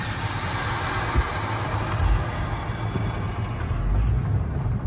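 Low steady rumble of a car heard from inside its cabin as it rolls out of a touch-free car wash bay, with a hiss that fades away over the first few seconds and a single light knock after about a second.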